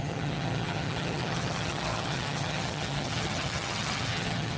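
Load of sand pouring and sliding out of a tipped dump truck bed: a loud, steady rushing hiss. Under it the truck's engine runs with a low hum that breaks up about three seconds in.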